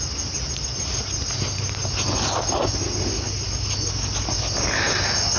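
Crickets chirping steadily in a high, pulsing trill, with a couple of short rustles about halfway and footsteps swishing through grass near the end.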